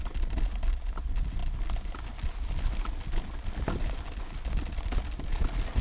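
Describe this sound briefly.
Mountain bike rattling and knocking over a rough forest trail, with a steady low rumble of wind and jolting on a microphone that rides along at speed.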